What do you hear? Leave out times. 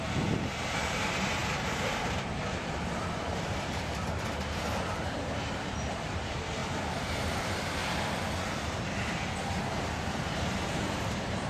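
Norfolk Southern freight cars (covered hoppers, tank cars and autoracks) rolling steadily past, their wheels running over the rails in a continuous rumble.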